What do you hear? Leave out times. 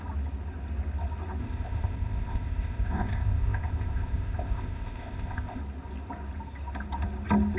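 Pearson Triton sailboat under sail.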